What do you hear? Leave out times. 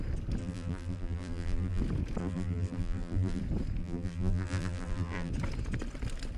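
Mountain bike riding down a rough trail: constant rattling and clattering of the bike and tyres over rocks and roots, under steady wind rumble on the microphone.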